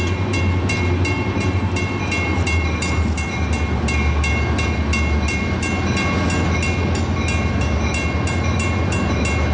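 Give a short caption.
Railroad grade-crossing warning bells ringing rapidly and evenly over a steady low rumble.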